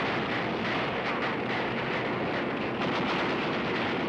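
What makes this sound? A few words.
battle noise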